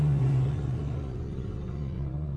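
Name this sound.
car engine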